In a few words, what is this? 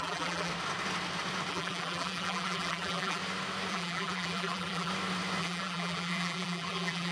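blender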